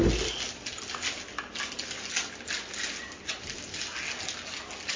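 A paper towel being handled and crumpled, with faint scattered crinkling and rustling. There is one brief, louder low thud right at the start.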